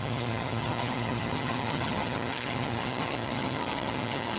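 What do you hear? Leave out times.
Two-car diesel railcar train approaching along the line, its engine and running noise growing steadily louder.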